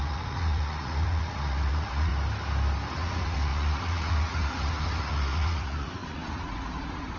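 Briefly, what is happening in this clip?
A train's diesel engine running with a steady low rumble.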